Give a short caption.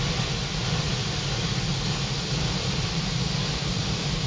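Waterfall falling into its plunge pool: a steady, even rushing of water, heaviest in the low end.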